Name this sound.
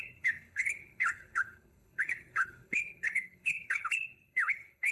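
bulbul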